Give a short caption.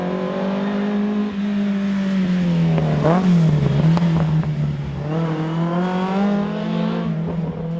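Alfa Romeo GTV 2000's twin-cam four-cylinder engine revving hard through the gears, its pitch climbing and falling again and again over several drive-bys.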